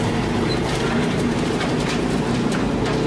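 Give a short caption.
Sumitomo SH210 hydraulic excavator's diesel engine running steadily under load while its bucket empties soil into a dump truck.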